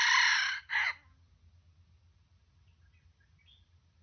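Red junglefowl rooster crowing: a short, clipped crow in a few syllables that ends about a second in. A few faint high chirps follow later.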